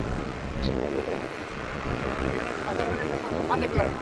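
Wind blowing across the microphone in a steady rush, with faint voices in the background.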